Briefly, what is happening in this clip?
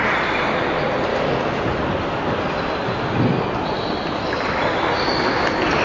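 Table tennis ball clicking off bats and the table.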